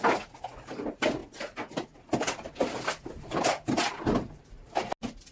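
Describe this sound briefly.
Kitchen handling: containers and groceries knocked and set down.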